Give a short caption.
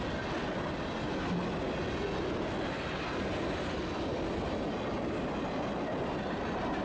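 Freight train cars (covered hoppers, boxcars, tank cars) rolling past: steady rumble and clatter of steel wheels on the rails.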